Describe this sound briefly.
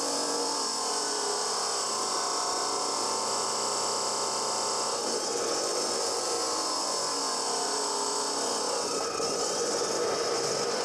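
Dewalt D28710 14-inch abrasive chop saw cutting through 1/8-inch-wall, 3-inch square steel tubing: a steady, loud abrasive grinding with a strong high hiss. Under it the motor hum wavers in pitch as the wheel is fed into the steel.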